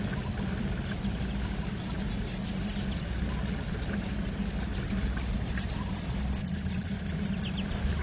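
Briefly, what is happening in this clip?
Crickets chirping in a continuous fast, high-pitched trill, over a low steady hum.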